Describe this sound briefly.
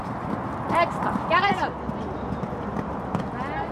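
A horse cantering on sand footing, its hoofbeats heard under people talking.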